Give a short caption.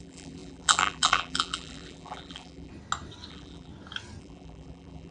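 Metal knife clinking against the metal pizza pans and dish while sauce is spread on the dough.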